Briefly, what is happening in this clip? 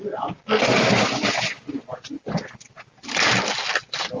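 Plastic shrink wrap crinkling and tearing as it is stripped off a cardboard trading-card box, in irregular bursts with short pauses, along with the cardboard lid being opened and the foil packs inside handled.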